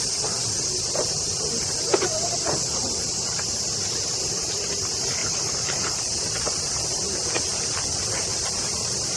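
Cicadas buzzing steadily and high-pitched in the trees, an unbroken summer chorus. Scattered light footsteps and clicks sound over it, with one sharper click about two seconds in.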